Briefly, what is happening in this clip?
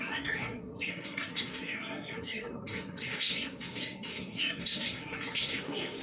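Budgerigars chirping and squawking in short calls.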